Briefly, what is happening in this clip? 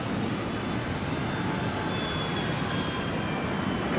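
Airliner jet engines on the airfield: a steady rushing noise with whines that fall in pitch as aircraft pass.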